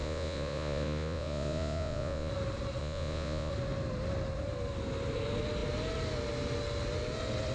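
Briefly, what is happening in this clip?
Motors of a 5-inch FPV quadcopter whining, the pitch wavering up and down as the throttle changes.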